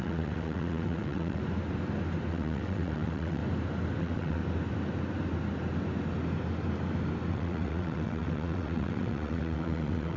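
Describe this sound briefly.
Steady cabin noise of an aircraft in cruise flight: an even, unchanging rumble and hiss of engines and airflow heard from inside the cabin, heaviest in the low end.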